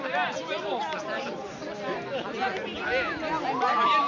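Crowd chatter: several people talking at once, their voices overlapping.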